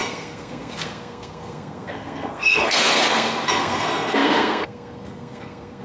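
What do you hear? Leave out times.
Metalworking on a sheet-steel box.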